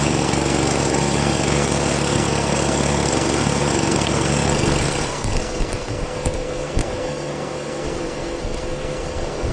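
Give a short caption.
Handheld gas leaf blower's 26cc two-stroke engine running.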